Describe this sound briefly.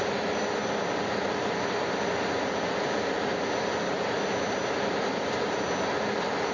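Ship's engine-room machinery running steadily: a loud, even drone with a few steady tones in it.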